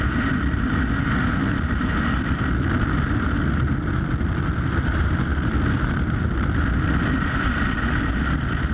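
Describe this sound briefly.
Steady loud rush of freefall wind buffeting a helmet-mounted camera's microphone during a skydive.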